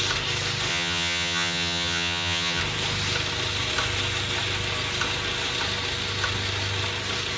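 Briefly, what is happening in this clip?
Metal lathe running while a strip of 400-grit sandpaper is held against a spinning metal pin, giving a steady scratchy hiss over the machine's hum.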